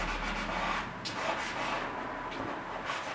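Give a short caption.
A stick of white chalk scratching across grey paper in quick repeated strokes.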